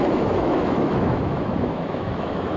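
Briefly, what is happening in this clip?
Sea waves breaking and washing over shore rocks.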